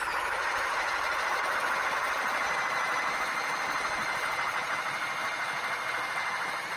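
DeWalt 60-volt cordless drill/mixer driving a K-Drill ice auger, boring a hole through lake ice. The motor whine rises as it spins up at the start, then runs steadily under load.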